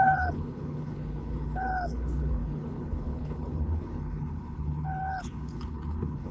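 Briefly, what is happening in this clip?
A domestic cat meowing.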